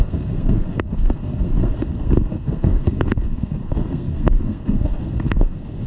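Footsteps of a hiker walking a dirt trail, heard through a GoPro clipped to a backpack chest strap: a low rumble on the microphone that bumps about twice a second as the camera jolts with each step, with a few sharp clicks.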